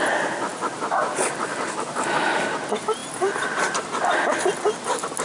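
A dog panting faintly, breathy puffs about once a second, with short crunches of footsteps in snow.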